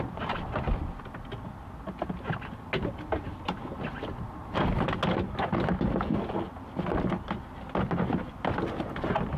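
The plastic interior trim panel of a Honda Odyssey's sliding door being worked loose and lifted off: irregular clicks, knocks and rattles of the panel and its fasteners against the door, with denser flurries about halfway through and near the end.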